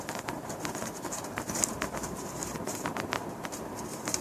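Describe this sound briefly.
Irregular light taps and clicks of a kitten's paws and claws on a tiled floor as it wrestles with a satin ribbon, over a faint steady hiss.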